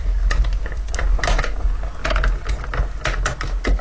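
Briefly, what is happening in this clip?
Hand-cranked die-cutting machine rolling a plate sandwich with a steel die and cardstock through its rollers.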